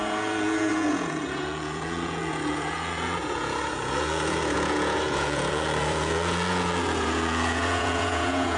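DLE-35RA 35cc single-cylinder two-stroke gasoline engine of a radio-controlled aerobatic plane in flight, its pitch dropping sharply about half a second in as the throttle comes back, then wavering and rising again as the engine is throttled up through the manoeuvre.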